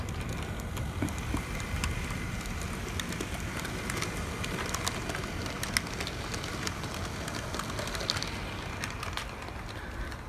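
Brass HO-scale model of an SBB Ce6/8 II Crocodile electric locomotive running on track. Many small, irregular clicks of its metal wheels on the rails come over a low rumble, with a faint whine through the middle.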